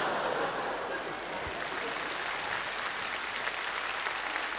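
Studio audience laughing and applauding: the laughter is loudest at the start and gives way to steady applause.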